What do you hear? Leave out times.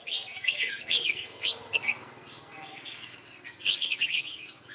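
Caged red-whiskered bulbuls singing.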